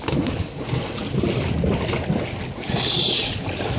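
Perkins 4-107 four-cylinder marine diesel running at idle as a low, uneven rumble, on its first run of the season. A short hiss about three seconds in.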